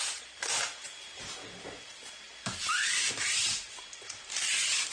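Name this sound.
lint roller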